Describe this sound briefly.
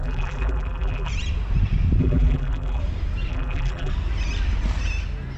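Outdoor city street ambience: a steady low traffic rumble with short bird chirps now and then.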